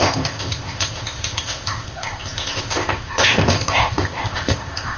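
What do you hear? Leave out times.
Toy poodles' claws clicking on wooden flooring as they move about.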